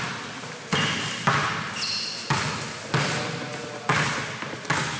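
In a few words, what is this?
basketball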